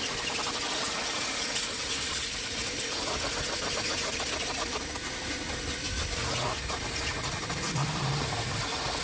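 Vacuum cleaner running steadily with a faint hum, its hose nozzle sucking loosened dirt out of a car's floor carpet.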